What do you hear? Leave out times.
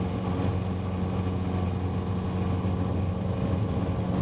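Cessna 150's Continental O-200 four-cylinder engine and propeller running steadily at an even speed.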